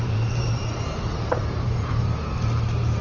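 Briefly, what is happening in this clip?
Electric 1/10-scale Mini RC touring cars racing, their motors making a faint wavering whine over a steady low hum. About eight short, sharp beeps come at irregular intervals.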